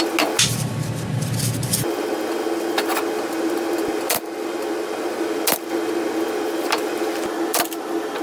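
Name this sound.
cordless drill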